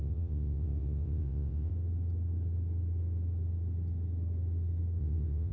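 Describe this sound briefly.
Airliner cabin noise in flight: a loud, steady, deep drone of engines and rushing air, heard inside the cabin.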